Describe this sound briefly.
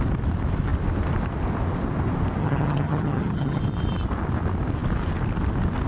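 Steady wind buffeting the microphone on a moving motorcycle, mixed with the bike's engine and road noise.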